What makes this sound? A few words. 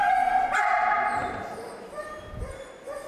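dog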